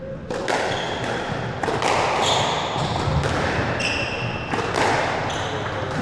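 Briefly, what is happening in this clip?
Squash rallies.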